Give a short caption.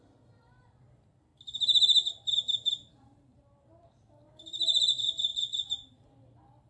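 Male Japanese bell cricket (suzumushi) singing by rubbing its raised forewings.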